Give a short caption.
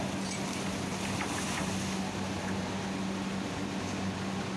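Sugar mill machinery running with a steady low hum over a constant mechanical din, as an overhead crane grab lifts sugarcane off a trolley.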